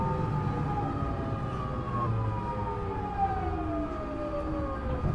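GTO VVVF inverter and traction motors of a JR East 209 series motor car whining as the train slows: several tones together fall steadily in pitch over the rumble of the running gear.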